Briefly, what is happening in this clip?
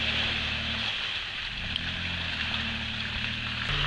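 An off-road SUV's engine revving and labouring through deep mud, its pitch holding, stepping and gliding up and down as the throttle changes, over a steady hiss of spinning tyres and spray.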